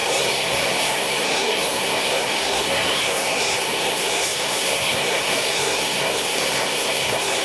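Oxy-fuel torch flame hissing steadily as it heats a steel steering arm so it can be bent.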